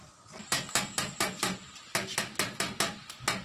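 A rapid series of sharp, clattering knocks, about four a second, starting about half a second in.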